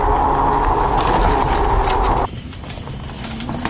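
Steady loud rush of wind and tyre noise from an electric bike ridden on pavement. About two and a half seconds in it cuts abruptly to a quieter ride on a dirt trail, with scattered ticks and crackles from the tyres and a steady thin high tone.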